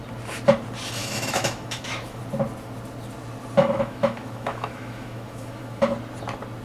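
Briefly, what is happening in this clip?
Coloring tools being handled and used on paper: scattered hard clicks and taps as they are picked up, put down or capped, with short bursts of quick scribbling strokes. A steady low hum runs underneath.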